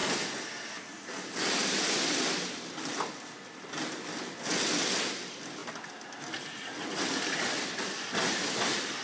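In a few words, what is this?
punch press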